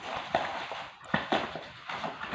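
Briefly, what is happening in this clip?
Plastic wrapping and cardboard rustling and crinkling, with scattered light knocks, as a rifle is handled and unwrapped in its shipping box.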